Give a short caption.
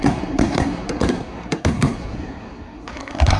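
Fireworks display.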